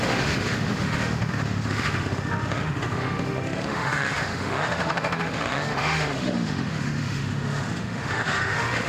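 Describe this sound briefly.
Several small underbone motocross bikes racing on a dirt track, their engines revving up and down as they pass and pull away, mixed with spectators' voices.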